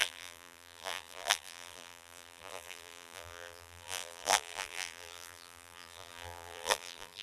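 Chef's knife chopping raw fish fillet on a plastic cutting board: a series of sharp, irregular knocks as the blade cuts through and strikes the board.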